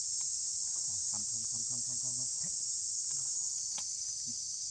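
Steady, high-pitched drone of forest insects, with one sharp click about four seconds in.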